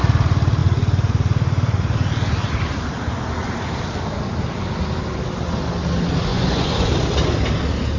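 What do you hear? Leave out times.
A motor vehicle engine running close by.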